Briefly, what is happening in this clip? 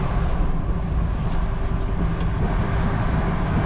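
Mahindra Thar driving along the road: a steady low rumble of engine and road noise.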